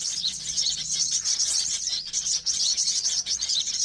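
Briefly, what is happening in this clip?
Sunbird lure recording: rapid, high-pitched chirping and twittering that runs on without a break, the kind of call played to draw sunbirds in.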